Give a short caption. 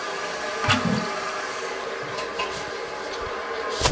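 1994 Kohler Wellworth Lite toilet tank refilling: the fill valve hissing steadily as water runs in and trickles from the refill tube into the overflow tube.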